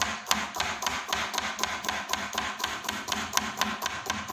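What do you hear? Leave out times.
Kitchen knife slicing baby corn into thin rounds on a wooden cutting board.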